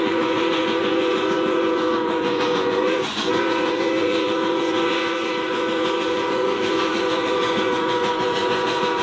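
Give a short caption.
The steam whistle of Durango & Silverton's K-28 2-8-2 locomotive 473 sounds a chord of several notes.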